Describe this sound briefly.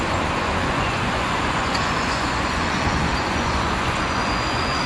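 A British Rail Class 143 Pacer diesel multiple unit approaching slowly along the platform, its underfloor diesel engines running steadily.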